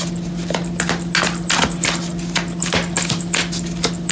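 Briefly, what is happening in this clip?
Tarot cards being shuffled by hand: a long run of light, irregular clicks and flicks as the deck is cut and mixed, over a steady low hum.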